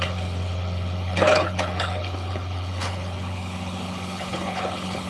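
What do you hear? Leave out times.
Bobcat 435 mini excavator's diesel engine running, its note changing under load as the machine is operated.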